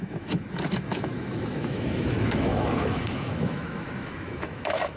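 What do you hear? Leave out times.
Handling noise around an RC boat hull.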